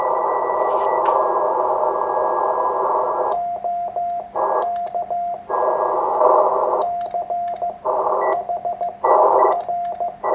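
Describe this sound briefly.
Morse code (CW) on the 40-metre band from a homebuilt 1Watter QRP transceiver: a keyed code tone over band hiss narrowed by an audio filter.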